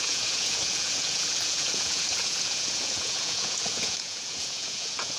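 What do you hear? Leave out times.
A steady high hiss of forest ambience, with footsteps and rustling undergrowth as hikers go down a steep trail.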